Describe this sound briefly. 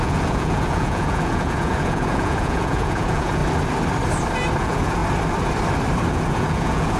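Steady rumble of lorry diesel engines and port traffic as trucks drive onto a ferry's loading ramp.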